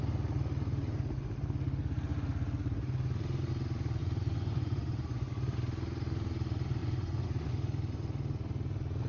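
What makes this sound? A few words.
ATV engine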